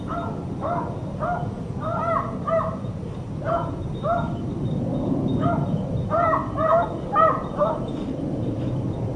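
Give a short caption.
Rabbit-hunting dogs baying on a rabbit's track.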